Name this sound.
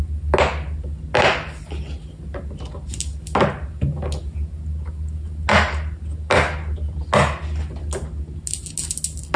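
pop-it toy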